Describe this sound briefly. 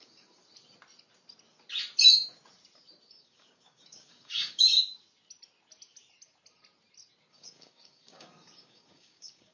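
Cordon-bleu finches calling.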